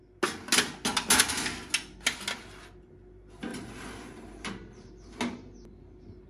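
A countertop electric oven being loaded: a quick run of metallic clicks and clatters from the wire rack and foil tray, a brief rustle a little later, then a couple of single clicks as the door is handled, over a faint steady hum.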